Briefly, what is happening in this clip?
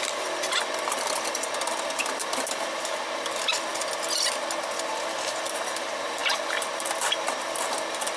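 Scattered small clicks, scrapes and rustles of hands handling the electrical wires of an open fluorescent light fixture.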